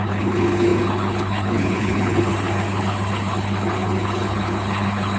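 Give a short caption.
Metal lathe running steadily with a strong low hum while an 8.5 mm twist drill in the tailstock bores into a small metal part held in a collet chuck, enlarging a hole drilled earlier at 6.5 mm.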